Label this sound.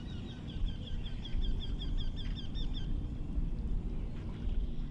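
billhook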